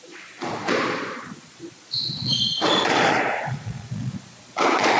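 Squash rally: the ball is struck and hits the walls three times, about two seconds apart, each hit ringing in the court. A short squeak, typical of a court shoe on the floor, comes just before the second hit.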